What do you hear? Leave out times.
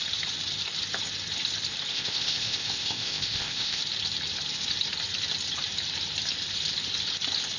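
Small sea fish frying in hot oil in an aluminium wok: a steady, even sizzle.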